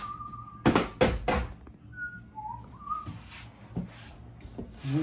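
A person whistling a few short, held notes of a tune. About half a second in come several sharp clacks of a hard plastic lid being handled while it is dried with a towel.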